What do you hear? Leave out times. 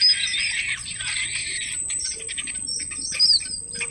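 Yellow bittern nestlings begging: many short, high-pitched chirps repeated throughout as the parent feeds them.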